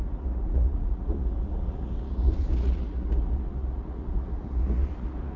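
Low, steady rumble of road and traffic noise from a car driving through city streets, with a brief hissing swell about two seconds in and another near the end.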